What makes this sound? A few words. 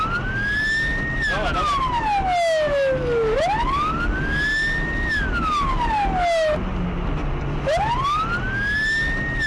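siren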